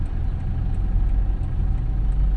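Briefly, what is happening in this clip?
Road vehicle running slowly in heavy traffic: a steady low engine and road rumble.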